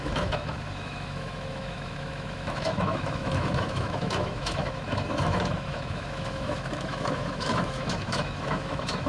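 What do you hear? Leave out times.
JCB 3DX backhoe loader's diesel engine running steadily while the backhoe digs, with repeated sharp clanks and knocks of the bucket against stones throughout.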